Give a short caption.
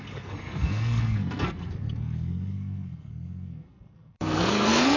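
A truck's engine accelerating.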